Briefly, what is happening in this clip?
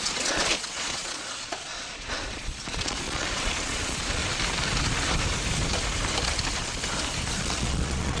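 Mountain bike tyres crunching and skidding over loose dirt and rocks on a fast descent, with the bike clattering and rattling over bumps and wind rushing on the microphone.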